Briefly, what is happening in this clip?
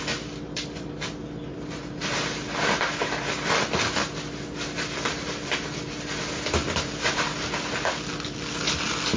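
A dog biting and pawing at bubble wrap.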